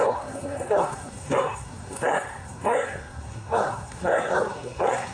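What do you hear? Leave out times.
Dog barking repeatedly, about a dozen sharp barks at an even pace, in excited alert barking at someone arriving home, over a low steady hum.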